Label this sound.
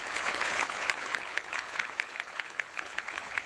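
applause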